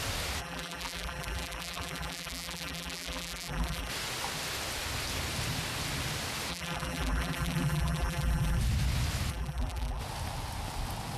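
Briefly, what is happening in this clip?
Heavy rain pouring steadily.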